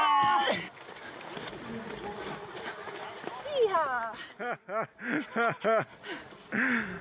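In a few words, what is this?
human voice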